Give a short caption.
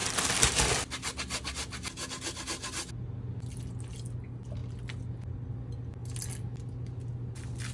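Thin plastic bag crinkling and rustling with marinade sloshing inside as a triggerfish skeleton is worked around in it, with liquid dripping from the bag.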